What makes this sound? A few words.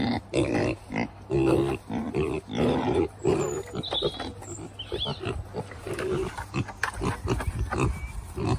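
pig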